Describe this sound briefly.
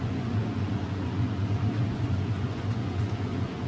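A steady low machine hum.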